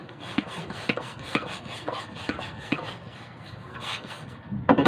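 Hand balloon pump being worked at about two strokes a second, inflating a small latex balloon. Near the end comes a brief, louder rubbing sound.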